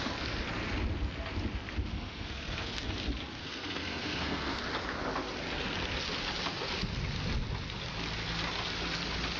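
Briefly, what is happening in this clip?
Heavy hail with rain pelting a street and parked cars: a loud, dense, steady clatter of hailstones, with sharp knocks from stones striking car bodies.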